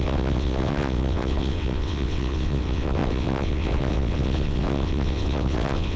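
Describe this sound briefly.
Twin Cummins K-series diesel engines of a large fishing boat running steadily in a low rumble, with wind buffeting the microphone.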